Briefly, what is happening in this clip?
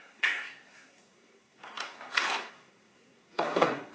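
Dishes and plastic children's tableware being handled and set down, in about five separate bouts of clattering and knocking with short pauses between.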